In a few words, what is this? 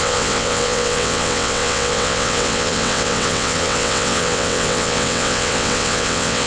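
reciprocating saw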